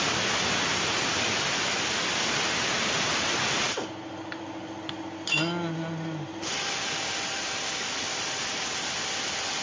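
Pneumatic tool spinning a coil spring compressor's threaded rod on a car strut, giving a loud steady hiss of air in two runs, the first stopping about three and a half seconds in and the second lasting about three and a half seconds; a lower steady hum fills the gaps between.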